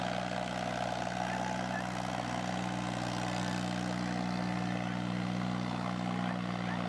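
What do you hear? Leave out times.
Small Fendt tractor's diesel engine running steadily under load as it drags a weighted tractor-pulling sled, its pitch holding nearly constant with only slight drifts.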